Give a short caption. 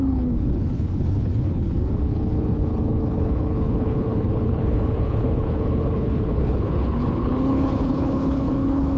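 Jet boat's junkyard 5.3-litre LS V8 running on open 8-into-1 headers, over the rush of water.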